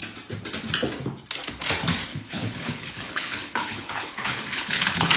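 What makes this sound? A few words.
animal footsteps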